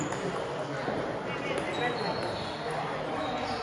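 Table tennis balls clicking on tables and bats, against a steady murmur of voices from a busy table tennis hall.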